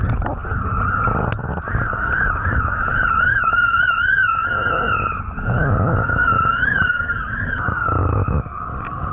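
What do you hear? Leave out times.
Wind rushing and buffeting a camera mounted on a kite in flight, with a high whistle that wavers up and down in pitch.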